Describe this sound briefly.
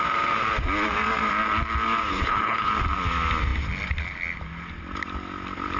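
Dirt bike engine under hard throttle, its revs climbing and dropping back again and again through the gears.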